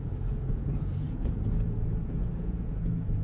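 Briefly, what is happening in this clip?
Mazda Bongo van driving, heard from inside the cabin.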